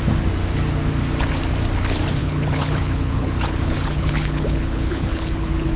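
Outboard motor idling steadily on a small boat, a low even hum with wind and water noise over it.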